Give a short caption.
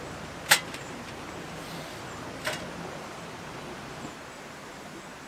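Steady rushing of a mountain stream.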